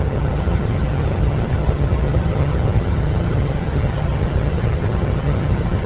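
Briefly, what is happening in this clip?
Boeing 777F flight deck noise in flight just after takeoff: a steady rush of airflow over the aircraft with the engines droning underneath, heavy in the low end, and a faint steady whine.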